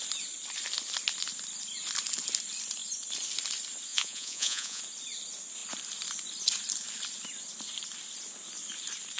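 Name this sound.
dry leaves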